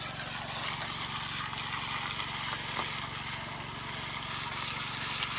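A small engine running steadily as it drives a water pump, with the hiss of a high-pressure water jet blasting into a bank of gravel and soil.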